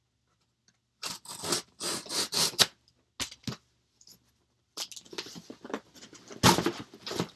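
Cardboard shipping box being opened: packing tape slit and torn, cardboard flaps scraped and pulled. Starts about a second in as bursts of scraping and ripping with a few sharp knocks, busiest in the second half.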